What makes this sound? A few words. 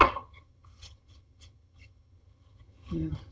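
adze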